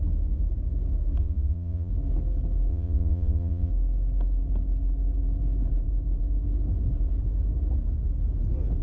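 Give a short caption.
Steady low road and engine rumble inside a moving car's cabin.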